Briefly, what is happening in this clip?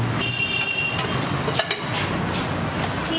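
Busy street traffic running steadily, with vehicle horns tooting briefly several times and voices in the background.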